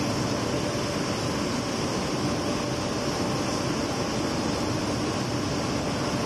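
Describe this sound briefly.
Sugar centrifugal machine running at speed, its basket spinning massecuite to separate the sugar crystals from the molasses. It gives a steady, loud machine noise with a couple of steady humming tones in it.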